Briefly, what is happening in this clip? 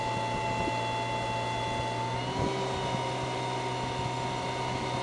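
Datsun Stanza doing a stationary burnout: the engine is held at high revs while the rear tyre spins and smokes, giving a steady, sustained pitch.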